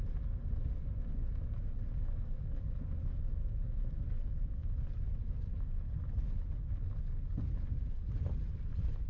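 Vehicle rolling slowly along a gravel road: a steady low rumble of tyres on gravel, with a few light stone ticks near the end.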